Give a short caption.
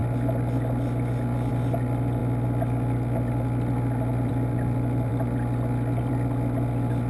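Aquarium pump equipment running: a steady low hum with water-circulation noise, heard through a camera submerged in the tank.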